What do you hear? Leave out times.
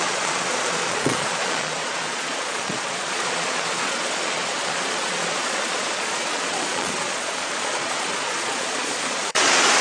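Steady rush of water from a small artificial waterfall splashing over rockwork into a pool.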